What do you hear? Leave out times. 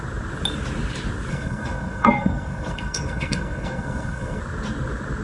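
Glass jar handled on a table: a few faint small clicks.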